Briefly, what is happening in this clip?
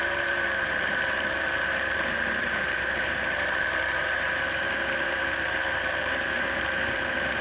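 Paramotor engine and propeller running steadily in flight, a loud, even drone.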